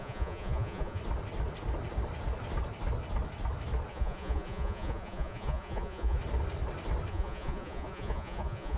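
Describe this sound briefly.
Local fishing boat's engine running steadily at trolling pace, a fast, even low beat, over a steady hiss.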